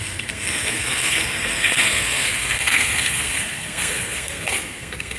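Thin plastic sheeting of a homemade hot-air balloon rustling and crinkling as it is pulled open and handled, swelling and fading, with a few sharp snaps.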